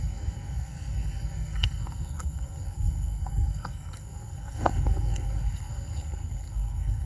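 Uneven low rumble of wind on the microphone, with scattered faint clicks from a pig-tailed macaque chewing papaya and a steady high-pitched whine.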